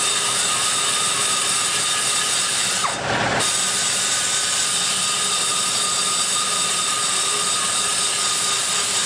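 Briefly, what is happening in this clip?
Die grinder running at high speed, its burr cutting metal out of the aluminum exhaust port of a Dart Pro 1 big-block Chevy cylinder head: a steady high whine over a grinding rasp.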